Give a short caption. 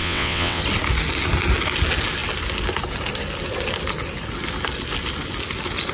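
Bicycle tyres rolling over a gravel path, a steady crackling crunch.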